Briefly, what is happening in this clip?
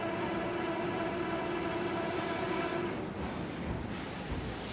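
Rottler H75A CNC vertical honing machine diamond-honing the cylinder bores of a four-cylinder aluminum engine block. A steady hiss runs throughout.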